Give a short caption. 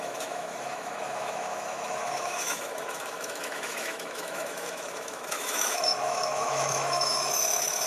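Electric drill running under load, its bit boring into a copper bar.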